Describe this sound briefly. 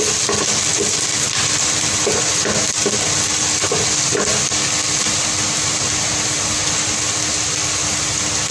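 Chopped onion and garlic sizzling in hot oil in a stainless steel pot, a steady hiss.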